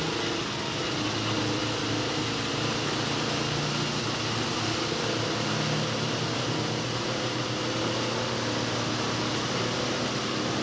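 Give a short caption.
Off-road motorcycle engine running steadily at an even speed while riding through a tunnel, with tyre and wind noise underneath.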